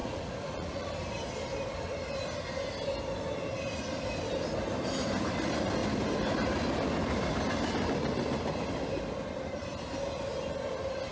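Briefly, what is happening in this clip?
Freight train of autoracks, boxcars and flatcars rolling past at speed: a steady loud rumble of steel wheels on rail, with clacking over the rail joints and squealing wheels.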